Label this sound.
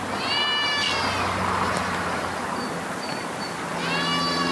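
goat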